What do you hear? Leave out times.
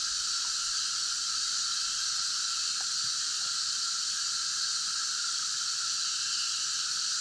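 Steady high-pitched drone of insects, held in a few even bands without a break.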